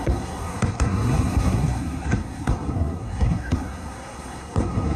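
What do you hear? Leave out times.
Aerial firework shells launching and bursting in an irregular series of sharp bangs, about a dozen, some coming in quick pairs.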